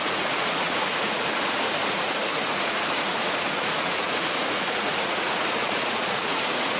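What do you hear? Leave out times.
Shallow mountain river pouring over a low weir in small falls into a pool: a steady, even rush of water with no change.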